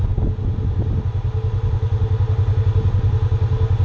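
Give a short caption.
Polaris RZR side-by-side's engine idling, a steady pulsing low rumble.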